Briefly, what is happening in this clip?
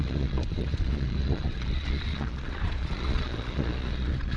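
Mountain bike riding down dry dirt singletrack: tyres rolling over dirt and leaves and the bike rattling over bumps, with a steady high whir that comes and goes, the rear hub buzzing while the rider coasts.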